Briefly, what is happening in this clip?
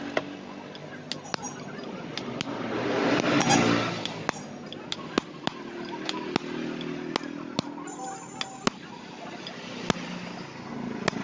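Hammer tapping a steel drift and bar against a pinion gear shaft fitted with a bearing: irregular, sharp metallic taps and clinks.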